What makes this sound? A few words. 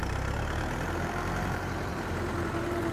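tractor engine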